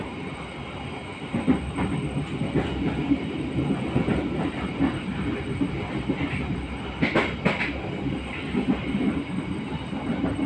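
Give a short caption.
Moving passenger train heard from inside the carriage: a steady rumble of the wheels running on the rails.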